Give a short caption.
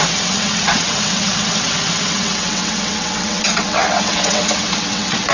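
Frozen mixed vegetables sizzling in a frying pan.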